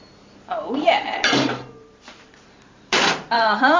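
A glass bowl being lifted out of a microwave and set down on a stove top: a sharp knock about halfway through, then a short clatter as it is put down, amid talk.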